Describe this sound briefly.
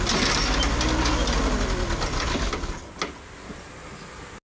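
Kubota KX161 mini excavator's diesel engine running while the hydraulics are worked, its note repeatedly sagging and recovering under load; the engine is short of power.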